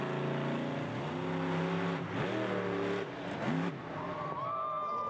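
Monster truck engine revving hard, rising and falling in several quick revs, then holding a high pitch near the end.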